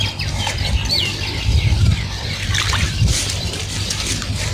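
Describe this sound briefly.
Wet floating pond weed being rustled and sifted by hand in a bamboo-framed net, with scattered small crackles and water sounds. A few low thumps stand out.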